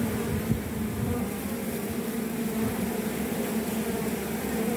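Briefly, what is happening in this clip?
Honeybees buzzing at a hive entrance: a steady, dense low hum of many beating wings.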